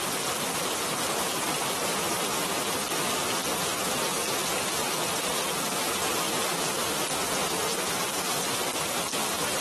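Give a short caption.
Steady, faint rainfall: an even hiss of rain with no thunder or other sounds.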